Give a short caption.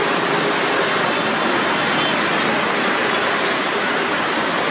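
Road traffic on a rain-soaked road, heard as a steady hiss of tyres on wet asphalt under the running of buses, auto rickshaws and cars.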